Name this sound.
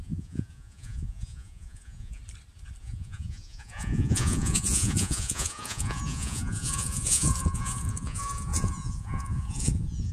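dog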